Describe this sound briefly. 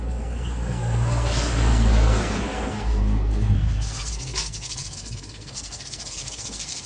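Passing motor vehicles.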